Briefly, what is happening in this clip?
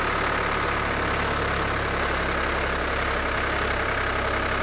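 Sonalika DI-745 III tractor's three-cylinder diesel engine running steadily just after being started.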